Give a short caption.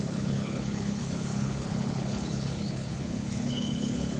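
Steady low hum of a running engine, with a few faint, short high chirps over it.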